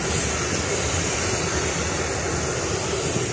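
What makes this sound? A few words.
freight train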